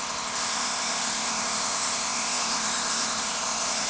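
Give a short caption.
Andis GTX EXO cordless hair trimmer running with a steady hum.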